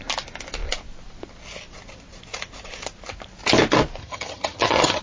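Plastic foil blind bag crinkling as it is handled, then torn open with two louder rips near the end.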